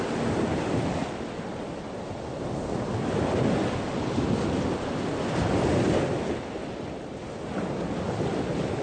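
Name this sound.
ocean waves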